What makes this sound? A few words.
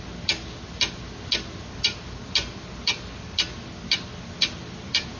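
clock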